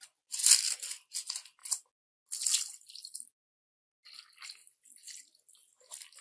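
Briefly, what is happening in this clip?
Soft, irregular crisp rustles and crunches with light wet splashes from napa cabbage leaves and glass noodles being handled and stirred in a steel pot of broth.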